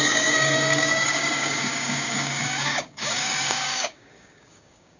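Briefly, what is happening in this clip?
Cordless drill-driver backing screws out of a washing machine's sheet-metal frame. The motor whines up and runs in about five bursts, two long and three short, with pauses between.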